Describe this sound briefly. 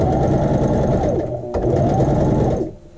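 Electric domestic sewing machine stitching a seam through cotton fabric, run in spurts: the motor speeds up and slows down, rising and falling in pitch, and stops briefly about half a dozen times as the sewer pivots and repositions the fabric.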